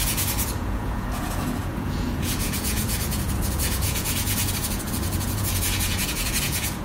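Paintbrush scrubbing paint onto canvas paper in quick, short strokes, with a few brief pauses.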